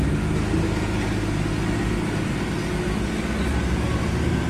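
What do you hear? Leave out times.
A motor vehicle's engine running.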